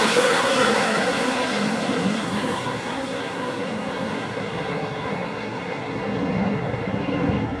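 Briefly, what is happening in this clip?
Amtrak passenger train of Amfleet II coaches behind an ACS-64 electric locomotive rolling past and moving away, its wheels running on the rails, slowly fading.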